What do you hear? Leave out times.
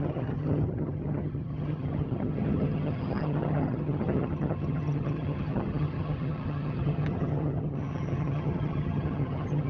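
Steady low rumble of a vehicle moving along a road, heard from on board.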